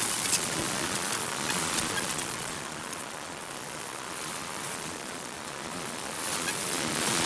Digulleville, France - Wind in a bush
Strong wind recorded inside a bush, Zoom H6